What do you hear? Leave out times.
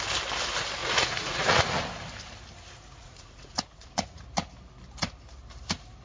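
Irregular sharp knocks of a knife chopping into the soft stem of a wild banana plant.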